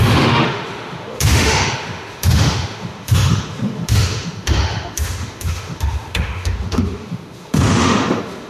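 A basketball thudding on a hard floor, about a dozen bounces, each followed by echo off bare walls. Near the start a shot strikes the backboard, and the bounces come quicker in the middle as the ball is dribbled.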